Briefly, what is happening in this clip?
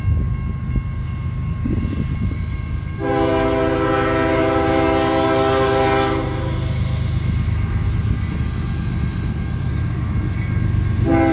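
Diesel locomotive's air horn sounding several notes at once as it approaches a grade crossing.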